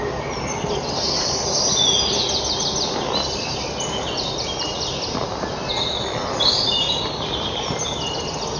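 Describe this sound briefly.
Outdoor ambience: small birds chirping in quick, high, rapidly pulsed trills again and again over a faint steady background noise.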